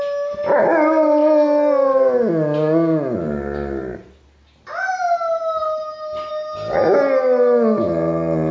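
Alaskan Malamute howling: long drawn-out howls that slide down in pitch, in two bouts with a short break about three and a half seconds in.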